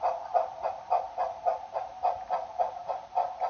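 Chuffing of an HO scale Chesapeake and Ohio 2705 steam locomotive model under way: an even rhythm of about four chuffs a second.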